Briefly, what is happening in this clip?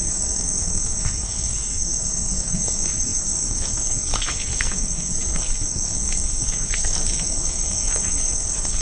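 A steady insect chorus: a high, continuous chirring drone.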